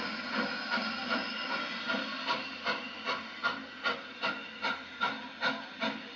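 Norfolk & Western J-class 611, a 4-8-4 steam locomotive, passing close by: a steady hiss of steam, with rhythmic exhaust chuffs about two and a half a second that grow sharper and more distinct over the second half.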